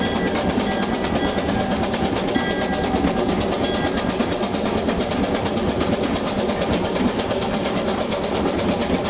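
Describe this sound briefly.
Steam whistle of 1904 Vulcan Iron Works two-foot-gauge locomotive No. 10, blown as two long blasts, a short one and a long one, the grade-crossing signal.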